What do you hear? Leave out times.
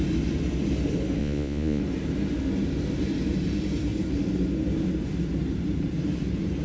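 Loaded coal train's hopper cars rolling past, a steady low rumble of wheels on rail.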